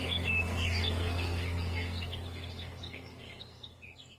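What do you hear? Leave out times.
Many birds chirping over a steady low hum.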